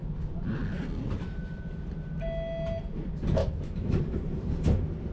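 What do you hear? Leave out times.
A TTC streetcar rolling along, heard from inside: a steady low rumble of wheels on rail with scattered clicks.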